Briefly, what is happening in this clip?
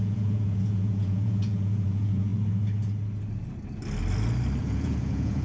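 Tractor engine running steadily as it pulls a manure spreader.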